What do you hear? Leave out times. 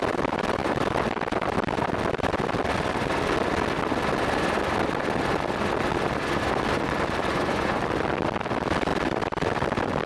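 Steady, rough roar of a helicopter in flight.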